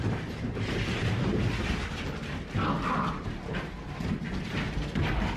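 Siberian husky puppies and an adult husky scuffling and playing on a hard floor: a busy run of claws clicking and scrabbling and bodies bumping.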